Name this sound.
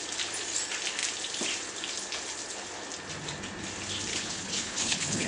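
hose spray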